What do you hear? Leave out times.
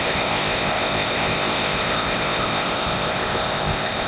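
Lockheed Martin F-35B jet engines running at taxi power: a steady high whine over a rushing hiss.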